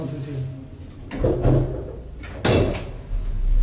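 Doors of an old DEVE hydraulic freight elevator being worked: a clattering slide and then a loud bang about three seconds in. A low, steady rumble follows near the end.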